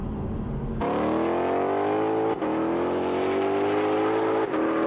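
2021 Shelby GT500's supercharged 5.2-litre V8 at full throttle, heard from the roadside after about a second of cabin noise. The engine note climbs steadily, drops briefly for two quick dual-clutch upshifts about two and a half and four and a half seconds in, and climbs again after each.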